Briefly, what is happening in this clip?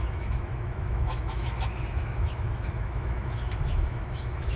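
Steady low rumble with scattered light clicks and taps from hands working at the van's bare sheet-metal ceiling.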